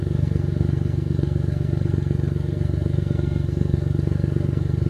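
Suzuki Jimny JA11's small three-cylinder engine idling steadily with an even, rapid pulse.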